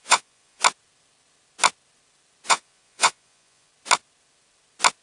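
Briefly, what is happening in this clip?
Computer mouse clicks: about two dozen single sharp clicks at irregular intervals, some in quick pairs, with silence between them.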